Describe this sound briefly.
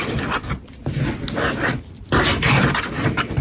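A plastic spoon stirring thick Versagel lip gloss base in a bowl.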